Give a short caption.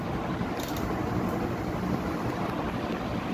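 Ceiling fan running at speed: a steady rush of air, its downdraught blowing on the microphone.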